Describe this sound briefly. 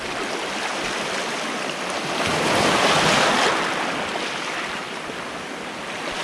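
Small Mediterranean waves breaking and washing over a pebble beach.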